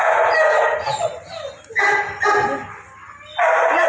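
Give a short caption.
Labrador retriever barking repeatedly, in runs of deep barks with short pauses between them; some barks are drawn out and fall in pitch.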